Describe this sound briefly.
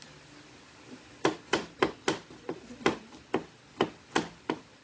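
A chef's knife chopping garlic cloves on a cutting board, a series of sharp taps.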